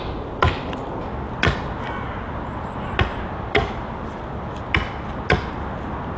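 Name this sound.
axe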